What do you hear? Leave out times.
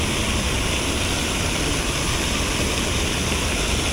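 Steady outdoor rushing noise with a low rumble, as of wind on an action camera's microphone over the spray of a lake's aerating fountain.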